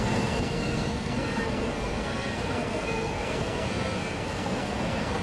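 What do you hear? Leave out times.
Double-stack intermodal freight train's well cars rolling past on steel rails: a steady rumble of wheels and cars, with faint high wheel-squeal tones coming and going.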